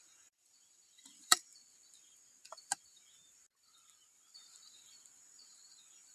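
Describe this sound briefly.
Three sharp knocks of eggs dropping into a bamboo cooking tube.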